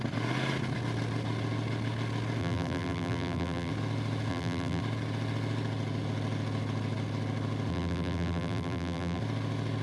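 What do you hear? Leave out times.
Original 1971 Pontiac Bonneville's 455 V8, with a two-barrel carburettor, points ignition and single exhaust, idling steadily at the tailpipe while it warms up after a cold start without a choke.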